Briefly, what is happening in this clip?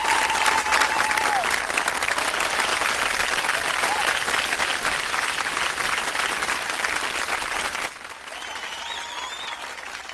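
Wedding guests clapping and cheering.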